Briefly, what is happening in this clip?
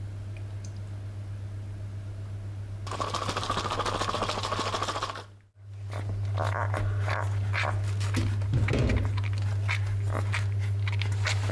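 Newborn Bengal tiger cub suckling from a baby bottle: irregular wet smacking and clicking at the teat, with an occasional knock, over a steady low hum.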